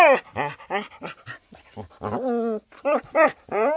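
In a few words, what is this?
dog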